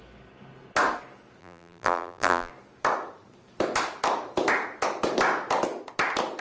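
A small group of men doing a slow clap: single claps spaced about a second apart at first, quickening about three and a half seconds in to steady clapping at roughly three claps a second.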